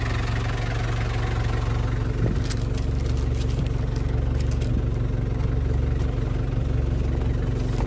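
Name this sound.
diesel engine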